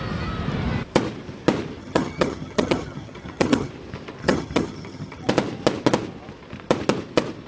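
Aerial fireworks display: shells bursting in a rapid, irregular series of sharp bangs, about three a second, beginning about a second in. Before the bangs there is a steady rushing hiss.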